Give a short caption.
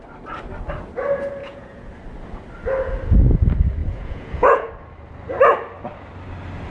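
Four-month-old golden retriever puppy barking at a cow.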